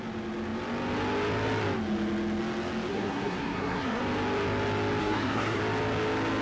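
Car engine revving as it accelerates, its pitch climbing and then dropping sharply a little over one and a half seconds in, then running steadily at high revs.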